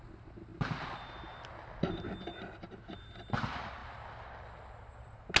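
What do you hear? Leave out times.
Sharp 12-gauge shotgun reports on the skeet field.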